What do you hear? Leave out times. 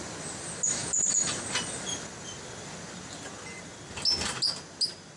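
Young male puling birds calling.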